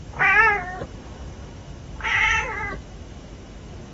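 Calico cat meowing twice, two long plaintive cries about two seconds apart. The owner takes the crying as the cat wanting to go outside.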